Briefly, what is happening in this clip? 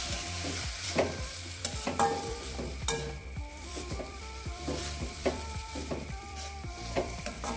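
A metal spatula scraping and knocking against an aluminium wok as instant noodles with cabbage and egg are stir-fried, with frying sizzle underneath.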